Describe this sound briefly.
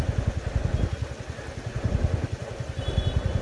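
A motorcycle engine running in stopped city traffic, with other vehicles honking.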